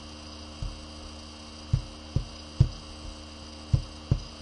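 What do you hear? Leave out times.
A steady electrical hum runs under irregular dull, low thumps, often coming in quick pairs.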